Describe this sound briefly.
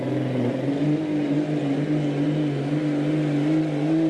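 Diesel pickup truck engine at full throttle pulling a sled.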